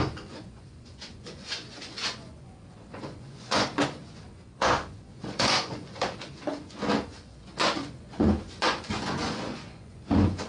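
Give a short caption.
Irregular clicks, taps and light rattles of hands handling a disassembled LED TV: its metal-backed panel, main board and wiring.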